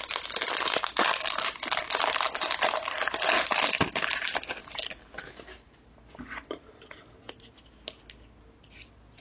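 Plastic cellophane wrapper being torn open and crinkled off a pack of trading cards for about five seconds. After that come only faint scattered clicks and rustles of the cards being handled.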